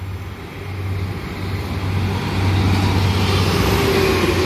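Stadler GTW diesel multiple unit approaching and passing close by: a steady low engine drone under rising wheel-on-rail noise, growing louder over the first three seconds and then holding.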